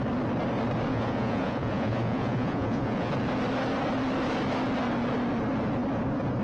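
Longboard's orange urethane wheels rolling over asphalt, heard close up from under the deck: a steady road roar with a faint low hum beneath it.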